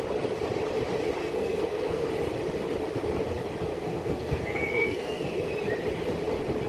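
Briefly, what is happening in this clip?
Express train coach running at speed, heard at an open doorway.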